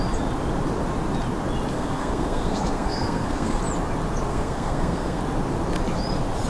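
Outdoor ambience: a steady low rumble of open-air noise, with a few short bird chirps scattered through it.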